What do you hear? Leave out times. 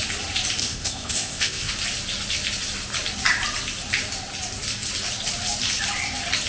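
Monsoon rain falling steadily on trees and foliage, with scattered sharp drips. Birds call repeatedly over it, short warbling phrases and a few higher whistles.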